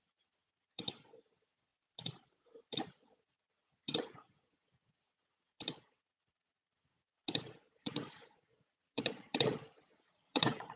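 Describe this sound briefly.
Computer mouse clicking.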